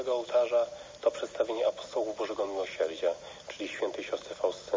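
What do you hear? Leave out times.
Continuous speech with a thin, band-limited sound, like a voice heard over the radio.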